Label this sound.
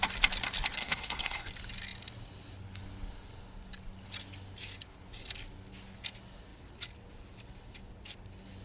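sand scoop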